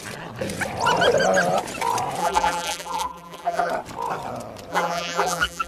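Coyotes squabbling: a series of short snarls and yelps.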